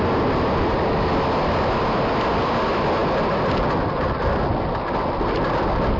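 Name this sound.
wheel loader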